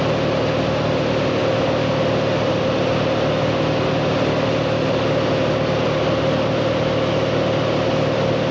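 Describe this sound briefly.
A small plane's engine running steadily, heard from inside the cabin as a loud even drone with a constant pitch.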